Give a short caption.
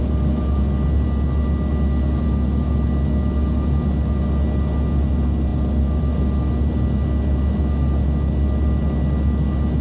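Steady cabin noise of a Bombardier CRJ900 on final approach: its rear-mounted General Electric CF34 turbofans and the airflow make a constant low rumble.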